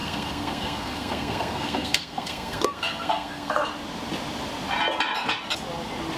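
Ramen-shop kitchen at work: a steady rushing background noise with scattered knocks and clinks of bowls and utensils, and a short rattling clatter about four and a half seconds in.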